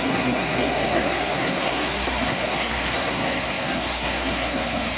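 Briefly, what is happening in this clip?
Sawmill machinery running: a steady mechanical drone with a few steady, higher tones over it, holding even throughout.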